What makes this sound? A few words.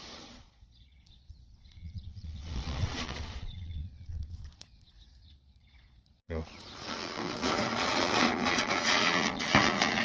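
dragged wheelbarrow tub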